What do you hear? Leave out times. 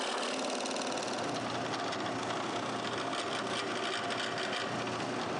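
A quick series of sharp taps as a centre punch marks a pivot spot in a wooden block.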